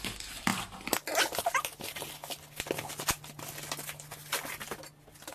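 Cardboard shipping tube being opened and a paper-wrapped canvas roll pulled out of it: irregular rustling, crinkling and scratchy tearing of cardboard and paper, with small knocks, busiest in the middle and dying away near the end.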